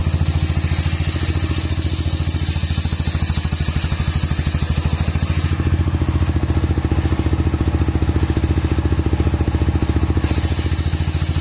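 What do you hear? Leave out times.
Stationary engine running steadily, driving a homemade circular saw.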